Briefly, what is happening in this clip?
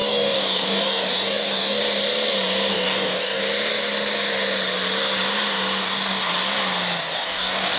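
Turbocharged diesel pulling tractor running hard under load.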